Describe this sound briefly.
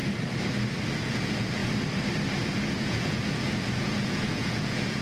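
Inside the passenger cabin of a Boeing 787-8 in flight: the steady low drone of its Rolls-Royce Trent 1000 engines mixed with the rush of air past the fuselage, even and unchanging.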